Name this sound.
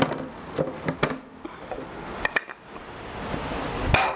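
workshop handling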